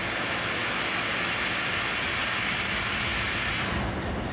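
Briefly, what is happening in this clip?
Freight train hauled by a VL60K electric locomotive running into the station with a steady rumble.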